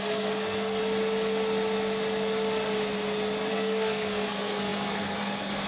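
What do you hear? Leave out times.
Numatic George wet-and-dry vacuum cleaner running steadily while its spray-extraction tool is drawn over wet carpet, the motor note wavering slightly.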